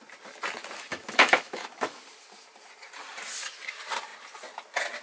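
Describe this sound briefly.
Cardboard product box being handled and opened.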